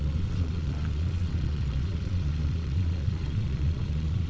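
Hyundai Veloster's four-cylinder engine idling steadily as the car creeps forward at walking pace.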